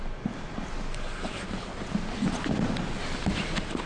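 Two grapplers' bodies and bare feet shifting and bumping on foam gym mats: scuffing with scattered soft thuds, the sharpest about three and a half seconds in.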